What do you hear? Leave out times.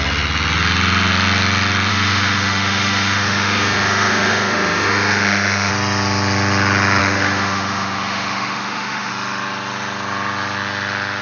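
Powered paraglider's engine and propeller running hard.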